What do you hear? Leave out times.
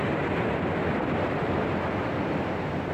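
Small sea waves breaking and washing up a sandy beach.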